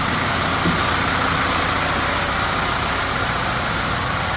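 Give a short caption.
Mitsubishi Rosa bus's 4M51 four-cylinder diesel engine idling steadily, heard inside the passenger cabin.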